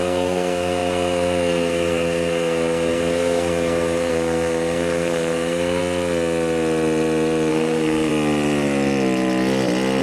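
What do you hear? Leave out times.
Yuzhoukee 105cc two-stroke chainsaw with a 42-inch bar running at high revs while cutting through a large log, its note wavering under load.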